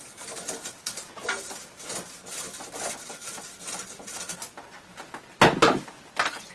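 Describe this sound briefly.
Steady, quick scratchy hand-scrubbing of the soaped blower fan inside a split air conditioner's indoor unit during a wash.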